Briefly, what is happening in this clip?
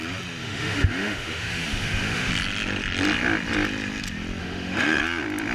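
Honda CRF250R four-stroke single-cylinder motocross engine ridden hard, its revs rising and falling over and over as the throttle is worked, with a few brief throttle cuts and some sharp knocks. Wind rush on the microphone runs under it.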